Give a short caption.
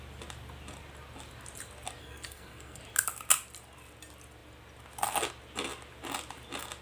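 Close-up crunching bites and chewing of dry, uncooked instant noodles, sharp crackling crunches throughout.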